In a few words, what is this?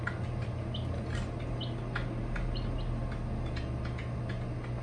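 ducklings and chicks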